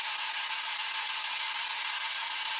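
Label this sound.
background noise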